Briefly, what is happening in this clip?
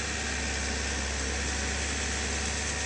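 Small tractor's diesel engine running steadily as it works a flooded rice paddy, pulling an implement through the mud.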